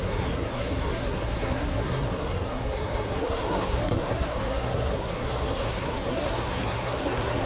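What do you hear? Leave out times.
CSX intermodal freight train's well cars loaded with containers and trailers rolling past.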